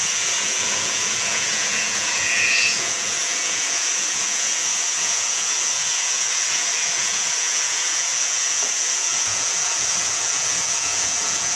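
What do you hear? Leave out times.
Band saw running steadily, its blade cutting through a thick wooden block to shape a curved leg.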